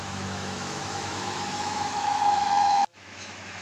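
Road traffic with a heavy vehicle's engine running and a steady high-pitched tone growing louder, cut off abruptly about three seconds in, after which quieter traffic noise follows.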